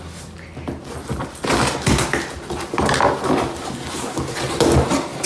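Scissors cutting the packing tape on a cardboard box and the tape and flaps being torn open: a run of irregular rasping rips, with sharp loud ones about two seconds in and near the end.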